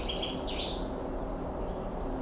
at the southern edge of opencast (Tagebau) Hambach, near village Niederzier, ambience at a former road, which now stops at a stripe of dense vegetation. hum of distant machinery.
(Sony PCM D50)